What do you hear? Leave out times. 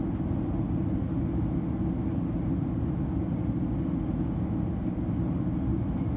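Steady low roar inside the cabin of a Boeing 737-900, from its jet engines and the air rushing past the fuselage, with a few faint clicks now and then.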